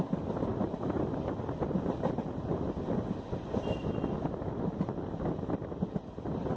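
Passenger train coach running at speed, heard from its open doorway: a steady rumble and irregular clatter of wheels on the rails, with wind buffeting the microphone.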